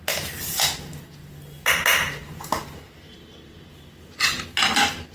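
Steel spoon clinking and scraping against a steel tiffin box as soft semolina halwa is scooped out, in several short sharp metallic clicks that come in small clusters.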